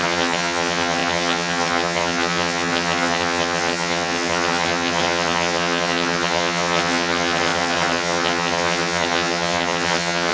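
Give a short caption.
Steady rushing noise of water sprays and conveyor machinery on a fish-processing line.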